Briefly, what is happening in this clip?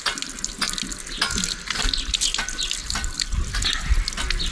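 Water splashing and dripping in irregular small splashes and drips.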